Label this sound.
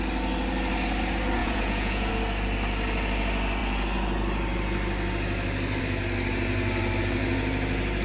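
engine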